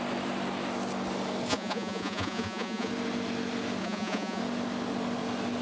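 Refrigerated slush and drink machines running: a steady machine hum with an even fan-like hiss, unchanging throughout, with two light clicks between one and two seconds in.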